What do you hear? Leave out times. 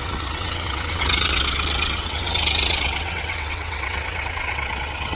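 Farm tractor engine running steadily under load as it pulls a tine cultivator through the soil.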